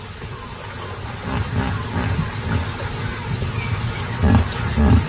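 Hippopotamuses grunting, with low bending calls building up and two short, louder grunts near the end.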